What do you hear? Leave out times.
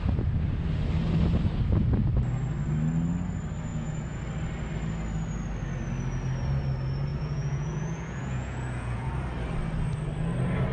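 A four-wheel drive's engine running at low revs as the vehicle crawls along a muddy dirt track, with a steady hum over rumbling tyre and body noise.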